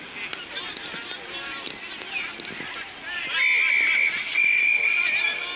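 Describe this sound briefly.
Umpire's whistle on an Australian rules football ground.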